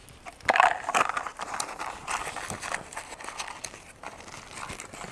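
Packaging rustling and crinkling as hands rummage in a cardboard parts box, loudest about half a second in, with scattered light clicks of small parts being handled.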